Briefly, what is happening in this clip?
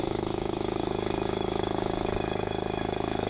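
Rock drill hammering steadily as it bores holes into stone for steel rebar anchors.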